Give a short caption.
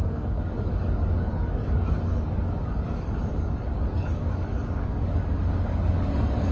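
Volvo B9R coach cruising on the highway, heard from inside the cabin.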